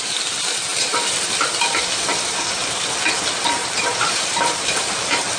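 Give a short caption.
Chopped onion sizzling in hot oil with panch phoron in an aluminium pressure cooker: a steady frying hiss.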